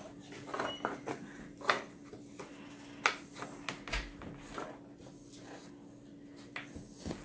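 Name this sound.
wooden puzzle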